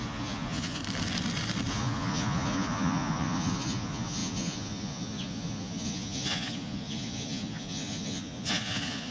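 Portable canister gas stove burner running steadily under yakitori skewers sizzling on a wire-mesh grill, with a few louder crackles about two-thirds of the way in and near the end.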